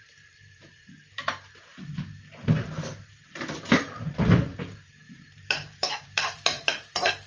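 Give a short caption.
A metal spoon scraping and tapping against a coated wok while stirring chopped garlic frying in oil, over a faint steady sizzle.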